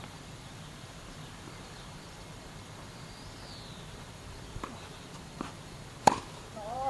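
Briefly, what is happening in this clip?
Tennis balls struck by racquets and bouncing on the court.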